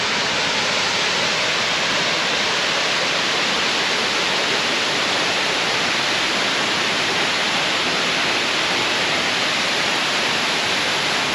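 Waterfall cascading down a rock face: a loud, steady, even rush of falling water that cuts off abruptly at the very end.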